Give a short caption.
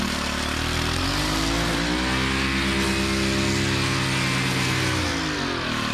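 Gas string trimmer running while its line cuts grass along a fence line.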